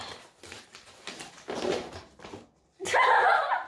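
Sheets of paper rustling and crinkling as they are handled, with giggling. The sound drops out briefly about three seconds in, then louder laughter and a voice follow near the end.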